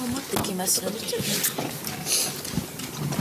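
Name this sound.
cough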